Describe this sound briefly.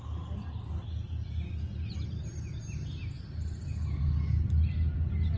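Outdoor ambience.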